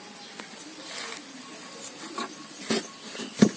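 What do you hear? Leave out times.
Irregular sharp knocks and taps of a wooden concrete-block mould being lifted off fresh blocks and set down again, with wood knocking on wood and on wet concrete.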